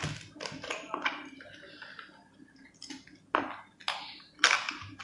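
Cooked king crab leg shell cracking and snipping as it is cut open with kitchen scissors, in a string of separate sharp crunches.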